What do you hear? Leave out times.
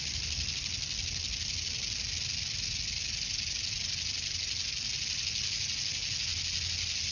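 Annax flipdot display panel scrolling text: many electromagnetically flipped discs make a continuous hissing clatter.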